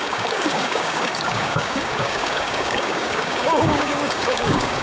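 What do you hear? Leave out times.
Steady rush of a limestone spring creek's current flowing around a wading angler. A few small handling knocks are heard.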